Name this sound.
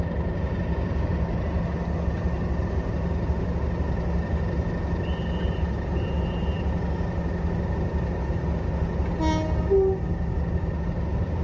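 diesel locomotive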